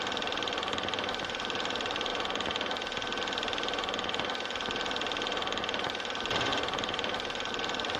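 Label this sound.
hum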